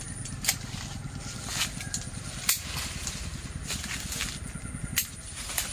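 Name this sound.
tree pruning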